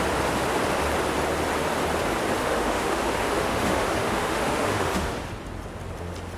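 Steady, loud rush of torrential floodwater, with a low rumble under it, dropping in level near the end.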